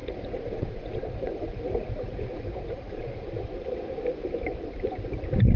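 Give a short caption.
Scuba diver's exhaled breath bubbling out of the regulator, heard underwater through a camera dive housing.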